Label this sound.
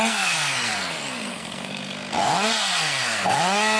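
chainsaw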